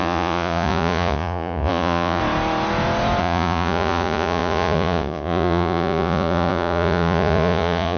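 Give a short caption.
Hennessey 1200 hp Camaro ZL1 1LE, its 416 stroker V8 with an LT5 supercharger, accelerating hard at wide-open throttle. The engine pitch climbs steeply through three gears.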